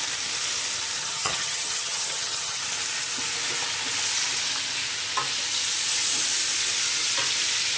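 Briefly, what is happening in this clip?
Raw chicken drumsticks being stirred into sautéing onion, garlic and ginger in an aluminium pot: a steady oil sizzle, with the spatula knocking lightly against the pot a few times.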